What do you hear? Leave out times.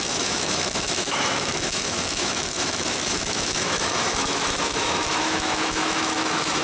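Stick (shielded metal arc) welding: the electrode's arc gives a steady crackling hiss as a vertical bead is run, with a few sharper pops.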